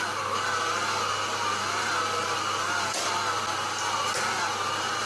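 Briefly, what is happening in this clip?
Stand mixer motor running as its dough hook kneads stiff bread dough in a steel bowl.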